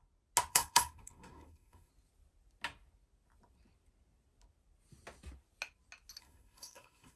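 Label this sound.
hammer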